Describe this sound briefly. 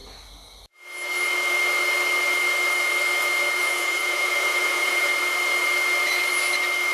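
Powermatic table saw running, a loud steady whine over a rushing noise.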